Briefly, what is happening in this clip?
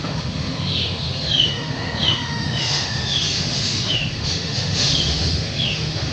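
Birds chirping over and over: short, high, falling chirps, one after another, over a low steady rumble.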